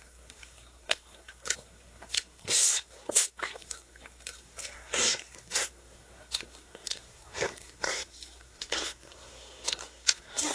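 Close-miked eating sounds: biting into and chewing a heated chocolate-coated 'dirty bun' with a runny cream filling, with irregular sharp wet smacks and clicks of lips and mouth. There are a few louder bites about two and a half and four and a half seconds in.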